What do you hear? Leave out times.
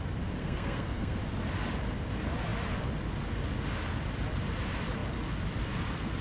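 A loud, steady running engine or machine.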